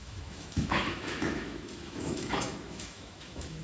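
Rustling and handling noise from clothing and cloth rubbing against a clip-on microphone as the wearer moves, with a few soft knocks and shuffles, about a second in and again near the end.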